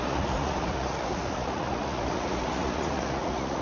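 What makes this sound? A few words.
traffic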